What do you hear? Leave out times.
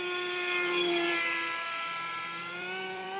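Electric motor and propeller of an RCPowers Su-34 foam RC jet in flight.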